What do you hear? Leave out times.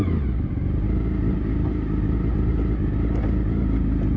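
Honda CBR400 inline-four engine in a sport bike, first running under way with its pitch easing, rising and falling as the throttle changes.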